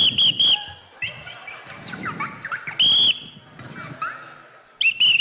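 A whistle blown in short, shrill toots: a quick run of four at the start, a single blast about two and a half seconds in, and another fast run of toots near the end.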